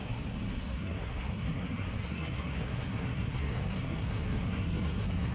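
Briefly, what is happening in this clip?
Quad City Challenger II ultralight's engine running steadily, with wind noise on the microphone.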